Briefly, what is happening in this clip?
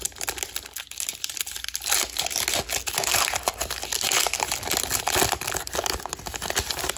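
Foil wrapper of a Pokémon Chilling Reign booster pack crinkling and tearing as it is torn open by hand.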